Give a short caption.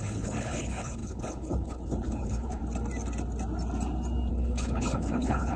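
Heavy diesel earthmoving machinery running, a steady low engine drone.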